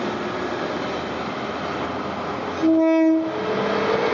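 CSR-class diesel locomotive at the head of a passenger train sounds one short horn blast about three seconds in. Before it there is a steady rumble of the approaching train, and after it the engine and wheel noise grows louder as the locomotive draws close.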